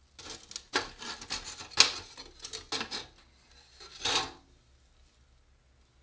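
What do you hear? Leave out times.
A vintage Corn Pop-O-Mat popcorn maker being taken apart: irregular clinks, rattles and scrapes of its rusty sheet-metal case and glass panel being handled.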